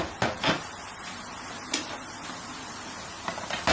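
Light clicks and knocks of plastic parts handled against each other as a DJI Phantom quadcopter's propellers are fitted by hand: three quick clicks at the start, a single one about two seconds in, and a cluster near the end, the loudest of them just before it ends.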